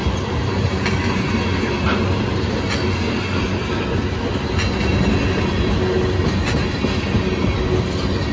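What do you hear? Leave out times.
Freight train tank cars rolling past close by: a steady rumble of steel wheels on rail, with irregular clicks and knocks from the wheels and trucks.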